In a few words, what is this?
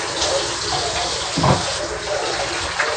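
water tap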